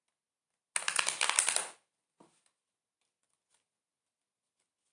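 A deck of Robin Wood tarot cards being shuffled: one quick burst of rapid card flicking lasting about a second, followed by a single short tap of the cards.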